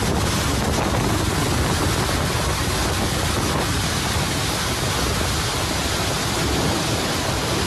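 Wind buffeting the microphone and water rushing along the hull of a boat under way: a steady, rough noise, heaviest in the low end.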